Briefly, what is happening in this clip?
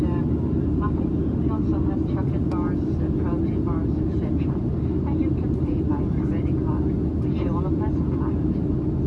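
Steady, loud cabin noise of a Boeing 737-700 in flight, its engine and airflow roar heard from a window seat over the wing. Faint people's voices carry on underneath throughout.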